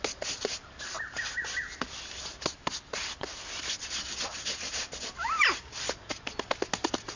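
A bare hand rubbing and smoothing wet mud over the floor of a pond basin, a string of short scraping strokes with a quick run of clicks near the end. Puppies whine over it: a short high note about a second in and a louder rising whine about five seconds in, the loudest sound.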